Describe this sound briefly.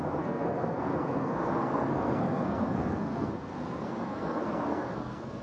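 Jet engine noise from a formation of F/A-18 Hornet fighter jets flying overhead, a continuous rushing drone that swells and eases.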